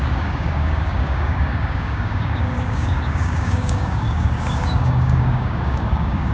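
Steady outdoor background noise, a low rumble under an even hiss, with a few faint bird chirps in the middle and a short chirp near the end.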